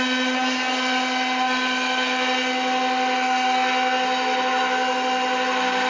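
A handheld electric power tool running steadily, a constant motor hum with a hiss over it.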